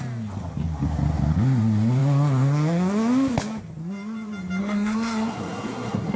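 Renault Clio rally car's engine revving hard through a hairpin. The pitch drops, then climbs steadily under acceleration. A sharp crack comes about three and a half seconds in, after which the note falls back and holds steady as the car pulls away.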